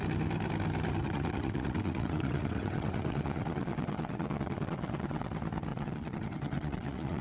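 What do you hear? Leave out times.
Supercharged nitromethane V8 engines of nitro drag racing cars at full throttle: a dense crackling rumble.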